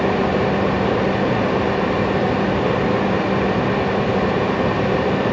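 Small ceramic space heater running, its fan giving a steady rush of air with a low hum.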